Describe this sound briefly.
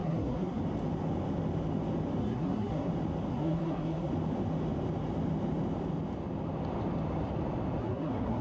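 Jet airliner cabin noise in cruise.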